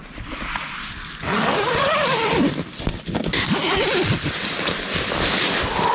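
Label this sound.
sleeping bag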